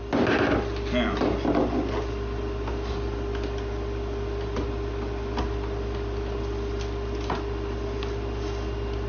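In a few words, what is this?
hammering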